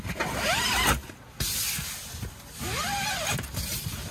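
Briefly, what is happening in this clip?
Rooftop-tent fabric rustling and zips rasping as the tent is unzipped and packed up from inside, in irregular bursts with short pauses.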